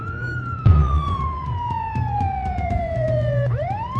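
Police car siren on a wail: the pitch rises quickly, then falls slowly for about three seconds, and starts over near the end, over the low sound of the vehicle's engine. A sharp thump comes about a second in.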